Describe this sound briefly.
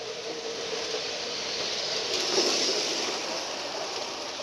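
Large-scale model of a red high-speed train running past on its garden-railway track.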